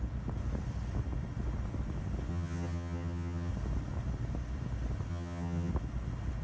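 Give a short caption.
Steady low drone of a passenger ferry's engines under way, with wind buffeting the microphone and water rushing past the hull.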